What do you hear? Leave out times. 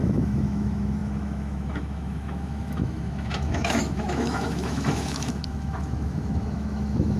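Long-arm crawler excavator's diesel engine running steadily as the hydraulics work the boom and bucket.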